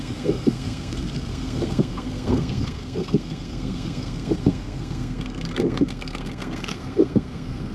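Inside a car's cabin while driving on a wet road in heavy rain: a steady low rumble of engine and tyres, with irregular dull knocks about once a second and a short crackly rattle around six seconds in.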